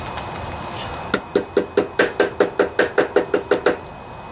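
Rubber mallet tapping a new flywheel key into the keyway of a Briggs & Stratton lawnmower crankshaft: about a dozen quick, evenly spaced taps, some five a second, starting about a second in and stopping about a second before the end.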